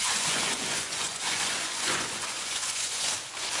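Plastic stretch-wrap film being stripped off a cardboard carton: continuous crinkling and crackling of the film that cuts off abruptly at the very end.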